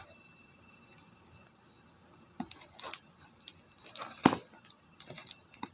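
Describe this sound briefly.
Packaging being handled and opened by hand: irregular crinkling, tearing and snipping, with scattered sharp clicks.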